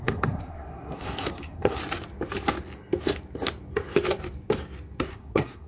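Wire hand whisk clicking and scraping against plastic mixing bowls, irregular sharp taps two to three a second, as wet banana batter is folded into flour by hand.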